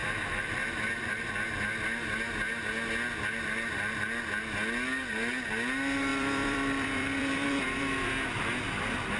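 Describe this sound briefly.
Ski-Doo Rev 800 snowmobile's two-stroke twin engine running hard as the sled skims across open water.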